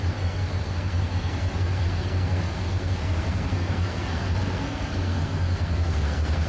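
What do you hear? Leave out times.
Diesel freight locomotives approaching: a steady low engine drone that grows louder.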